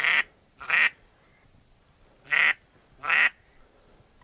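A handheld duck call blown in quacks: two pairs of loud, short quacks, the second pair about two and a half seconds after the first, used to call in passing ducks.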